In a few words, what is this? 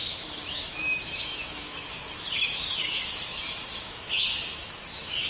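bird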